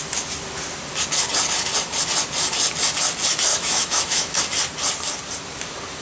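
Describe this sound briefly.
A paintbrush rubbing and dabbing paint onto a stretched canvas.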